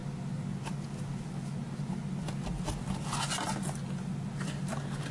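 Paper and card rustling and tapping as a decorated paper square is handled and pressed onto the side of a small paper box, a cluster of louder rustles a little past halfway. A steady low hum lies underneath.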